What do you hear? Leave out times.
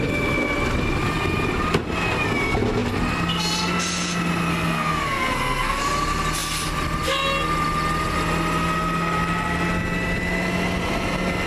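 The CNG engine of a Peterbilt 320 garbage truck running while the hydraulic arm of a McNeilus ZR automated side loader lifts and empties a recycling cart.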